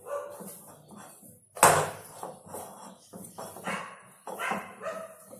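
A dog barking, with one loud bark about one and a half seconds in and several short pitched yelps later. Soft sounds of dough being kneaded by hand in a glass bowl lie beneath.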